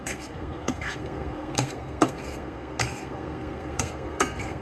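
Metal spoon stirring pork stew in a stainless steel pot, with sharp, irregular clinks as it knocks and scrapes against the pot, about eight in all.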